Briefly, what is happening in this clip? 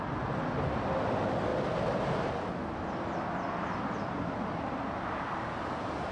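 Heavy lorries and cars passing on a dual carriageway: continuous engine and tyre noise of traffic, swelling and fading as each vehicle goes by, several times.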